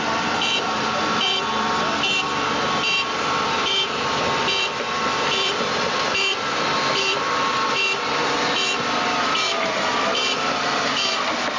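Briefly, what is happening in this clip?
Crawler pipelaying sideboom running on its diesel engine.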